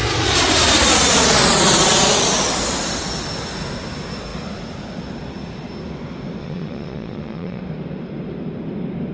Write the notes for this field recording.
Tegel Airport, Berlin - wake vortex after airplane flyover. Recorded at the Western end of Tegel Airport - where the airplanes fly over landing. The interesting part starts at 00'50: after the flyover you can hear the sound of the wake vortex - or wing tip vortex - which is a trail of turbulent air following the airplane. The wake vortex creates a very subtle swish and rustle that pervades the whole area. It is not always so articulate and continuous as it was this time. [I used the Hi-MD-recorder Sony MZ-NH900 with external microphone Beyerdynamic MCE 82 with windshield and fur]